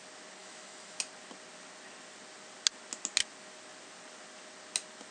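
Computer mouse clicking while selecting edges and placing a dimension in CAD software: a single click about a second in, a quick cluster of four clicks around three seconds, and one more near the end, over a faint steady hum.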